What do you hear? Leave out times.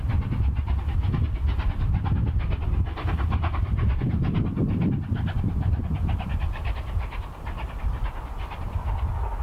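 Steam locomotive passing with a train of coaches: rapid steam exhaust beats over the rumble and click of wheels on the rails.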